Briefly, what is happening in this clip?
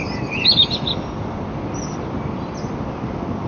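Small birds chirping and trilling, many quick twittering calls overlapping, over a steady low background rumble, with a few dull low thumps.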